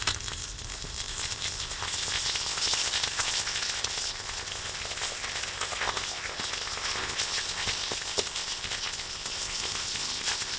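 Bacon sizzling over a wood fire: a steady frying hiss with scattered sharp pops and crackles.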